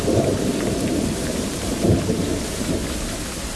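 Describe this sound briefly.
Steady rain hiss.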